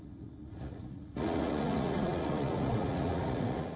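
A faint steady hum, then about a second and a half in a steady rushing noise, even across low and high pitches, starts suddenly and holds without change.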